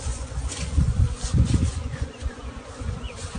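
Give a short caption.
Package honey bees buzzing in the air around an open top bar hive.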